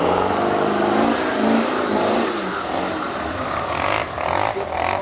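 Lifted pickup truck's engine revving hard as it pushes through deep slush, its pitch climbing over the first couple of seconds and then dropping away. A high whine rises and falls above the engine.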